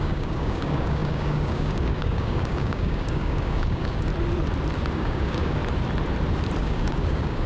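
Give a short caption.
Steady rush of rain and wind on an action camera's microphone, with a low rumble underneath and faint scattered ticks.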